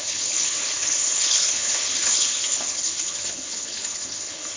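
Cornmeal-battered crappie fillets frying in hot oil in a skillet: a steady high sizzle, a little louder around the middle.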